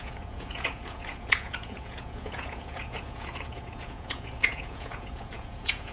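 People eating at a table: soft chewing and wet mouth sounds, with a few sharp clicks of utensils against dishes, over a low steady background hum.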